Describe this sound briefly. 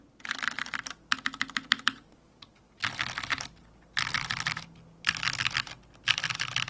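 Fast typing on a mechanical keyboard with lubed Cherry Ergo Clear tactile switches, a stainless steel plate and SA keycaps. The keystrokes come in quick runs, word by word.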